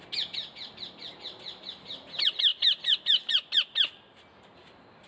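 A parrot in free flight gives a run of short, shrill, downward-sliding squawks, about five a second. They are faint at first and become loud and regular about halfway through, then stop.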